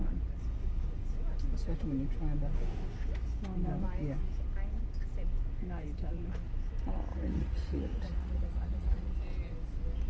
cologne, main station, in the train before leaving
recorded june 6, 2008. - project: "hasenbrot - a private sound diary"